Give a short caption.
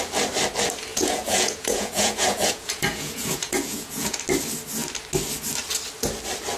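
Hand ink brayer loaded with silver oil-based printmaking ink, rolled back and forth over a carved Styrofoam printing plate: a repeated rubbing, crackling rasp with each stroke.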